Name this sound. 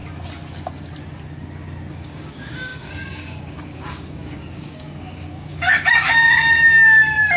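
rooster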